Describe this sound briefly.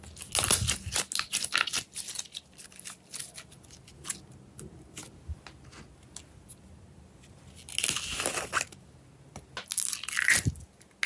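Glitter slime being pulled and pressed by hand, making sticky crackling and squelching in irregular bursts with quiet gaps between.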